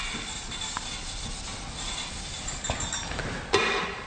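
A handheld whiteboard eraser rubbing back and forth across a whiteboard in steady scrubbing strokes. A short, loud knock comes near the end.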